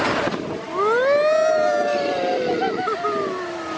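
A roller-coaster rider's long scream on Expedition Everest: it rises in pitch about a second in, then slowly falls away, over a steady rushing noise from the moving ride.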